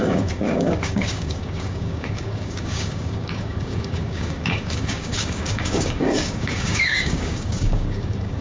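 Puppies and adult dogs play-fighting: short growls and yips, with a short, high, falling yelp about six and a half seconds in.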